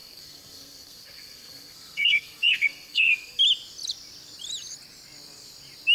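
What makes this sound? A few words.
crow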